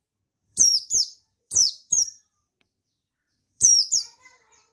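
Caged white-eye (pleci buxtoni) calling: three pairs of sharp, high chirps, each note falling in pitch, spaced about a second apart.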